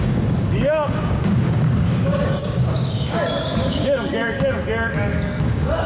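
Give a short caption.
Basketball game in a gym: a basketball bouncing on the hardwood floor, with spectators shouting and cheering.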